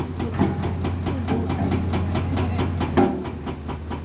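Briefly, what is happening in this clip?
Hydraulic excavator's heavy diesel engine running steadily with a low hum while it loads rock into a dump truck.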